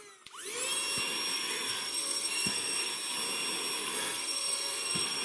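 Handheld cordless car vacuum motor running with its nozzle pressed against a flat sheet of card. Just after the start it briefly winds down, then spins back up within about a second and runs steadily with a high whine.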